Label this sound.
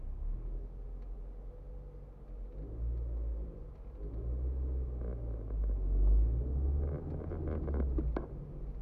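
car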